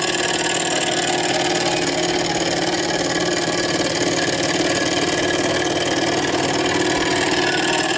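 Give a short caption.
Small hobby Stirling engine running at full speed on an HHO flame, spinning a small DC motor as a dynamo: a steady mechanical whirring with a constant hum.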